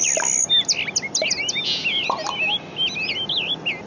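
A chorus of many small birds chirping and calling over one another, with quick, short, overlapping calls.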